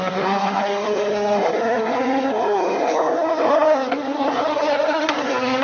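Two race cars' engines accelerating as they pass together. Their notes rise steadily for about four seconds, then hold.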